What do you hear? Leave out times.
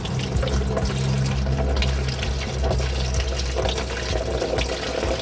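A steady stream of fluid drained from the underside of a car, pouring and splashing continuously into a plastic tub.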